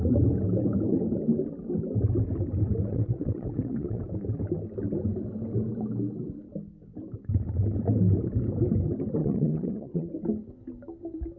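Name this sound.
water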